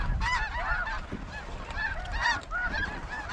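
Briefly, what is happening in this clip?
A large flock of snow geese calling: a dense, unbroken chorus of many overlapping high honks.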